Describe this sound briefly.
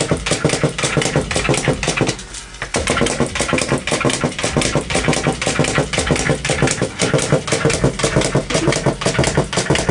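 Battery-powered Chubby Puppies & Friends Toffee Pony toy galloping.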